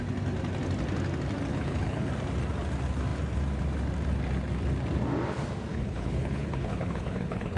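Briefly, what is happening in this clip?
Classic muscle cars and hot rods driving slowly past one after another, their engines running with a low, continuous rumble.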